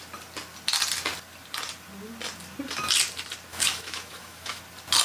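Close-up chewing and crunching of crispy roast pig (lechon) skin and meat: several sharp crunches, about one every one to two seconds.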